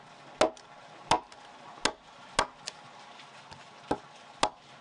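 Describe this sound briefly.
A broad-bladed chopper hacking a notch into a round wooden log.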